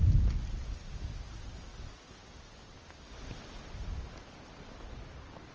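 Wind buffeting the microphone, a low rumble that dies away over the first second or two, leaving a faint outdoor hiss with a few light ticks.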